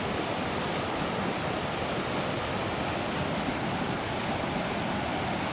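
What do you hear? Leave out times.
Flowing river water rushing steadily and evenly.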